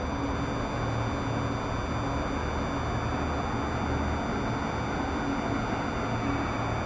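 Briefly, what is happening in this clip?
Steady low engine drone of a passing river sightseeing boat, within a constant wash of outdoor city noise.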